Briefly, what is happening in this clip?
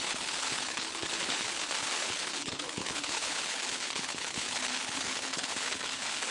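Ground fountain firework spraying sparks: a steady hiss packed with fast crackles.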